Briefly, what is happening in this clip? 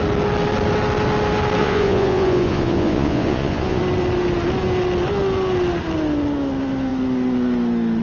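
Kawasaki ZX-10R superbike's inline-four engine at racing speed, heard from a camera mounted on the bike.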